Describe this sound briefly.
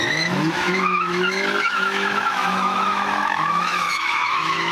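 A car doing donuts: the tyres squeal without a break while the engine is held at high revs.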